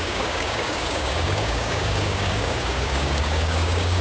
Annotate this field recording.
A little water stream running down close by Dunmurry Industrial State